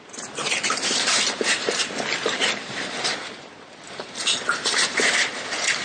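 Close-miked chewing of burgers: soft wet mouth clicks and smacks in two stretches, with a quieter pause around the middle.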